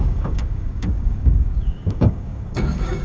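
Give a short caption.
A heavy thump of boots stepping down onto the jon boat's deck and a few knocks.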